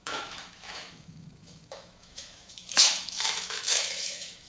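Handling noise of a small plastic pack of cable crimp ends: short rustles and crinkles, a louder crinkling stretch from about three seconds in, and a sharp click just before the end.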